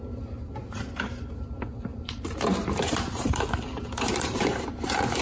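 Food packages, jars and bottles being set down and shuffled on refrigerator shelves: a few faint ticks at first, then a busy run of sharp clicks and knocks from about halfway through.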